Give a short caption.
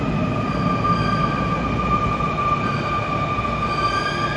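Sotetsu 21000 series electric train pulling out, its VVVF inverter traction motors giving several whining tones that hold steady or rise slowly as it gathers speed, over a low running rumble that fades.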